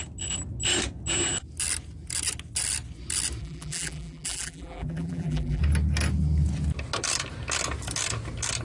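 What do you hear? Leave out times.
Hand ratchet wrench clicking in short, irregular runs as suspension and brake-fitting bolts are turned loose.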